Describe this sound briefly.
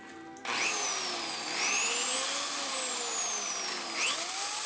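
DCA ASP04-180 electric polisher spinning an abrasive bristle brush wheel against a wooden board to raise the grain: a motor whine over a rough brushing hiss.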